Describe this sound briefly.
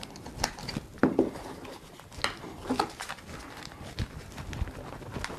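A screwdriver working a screw through a rubber-padded foot strap: scattered, irregular small clicks and short scrapes of the metal tip on the screw, mixed with hands handling the strap.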